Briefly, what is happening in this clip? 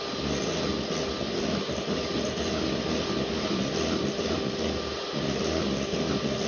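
Hand-held electric mixer running steadily, its beaters whipping egg whites into meringue in a ceramic bowl.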